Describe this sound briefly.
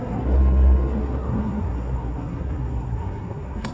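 Low steady rumble of distant road traffic.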